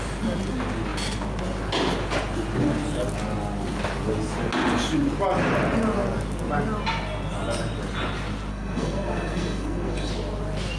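People talking in a room over a steady low hum, with a sharp knock about four and a half seconds in.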